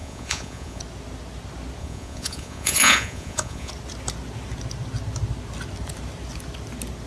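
Light clicks and ticks of fingers working the small quadcopter's plastic frame and wires. A single sharp metallic clatter about three seconds in, the loudest sound, rings briefly, like a small metal tool meeting the hard tabletop.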